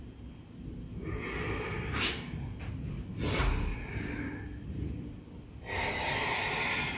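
A woman breathing hard through the nose under physical effort: several long, noisy breaths, with two short, sharper puffs about two and three and a half seconds in.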